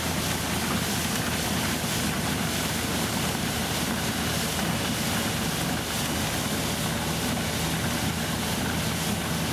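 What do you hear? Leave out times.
Electric-converted Glastron speedboat running up onto a plane under power.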